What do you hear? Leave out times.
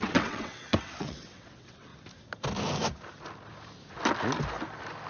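A few knocks and rustles of handling.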